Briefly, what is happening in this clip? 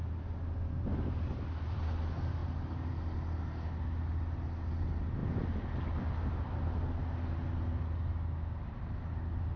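Steady low-pitched hum of a running engine, with no change in speed.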